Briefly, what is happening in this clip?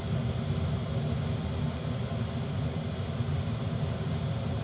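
Gas furnace firing.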